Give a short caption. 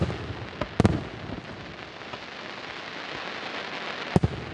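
Aerial firework shells bursting in a display.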